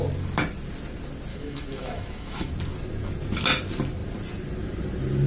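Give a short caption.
Metal utensils clinking and scraping against a glass baking dish as a baked cheese casserole is cut into: a few sharp clinks.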